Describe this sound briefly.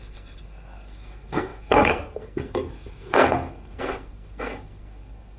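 Wooden parts of a shop-made kerfing plane handled on a wooden workbench: scattered clicks and knocks.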